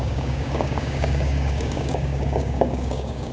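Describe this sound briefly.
Wind buffeting the microphone over the low rumble of a box truck's engine.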